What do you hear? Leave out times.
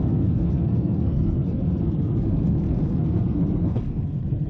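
Airliner cabin noise on the takeoff roll: a steady low rumble of the Boeing 767's jet engines and the runway, heard through the cabin.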